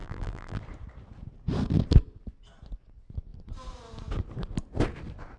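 Microphone handling noise: rustling and knocks, with two loud thumps about two and five seconds in and a short squeak between them.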